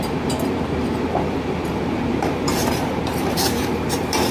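Metal spoon stirring milky tea in a stainless steel saucepan, clinking and scraping against the pan a few times in the second half, over a low steady hiss.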